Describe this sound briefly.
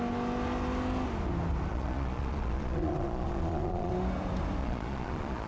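Audi TT RS Roadster's turbocharged 2.5-litre five-cylinder engine under hard acceleration.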